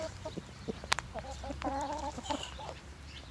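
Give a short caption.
Free-range chickens clucking in short bursts of calls while foraging.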